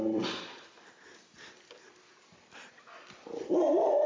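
A dog vocalizing: a low drawn-out grumbling sound that fades about half a second in. After a quiet stretch with faint knocks, a loud rising bark or yowl breaks out near the end.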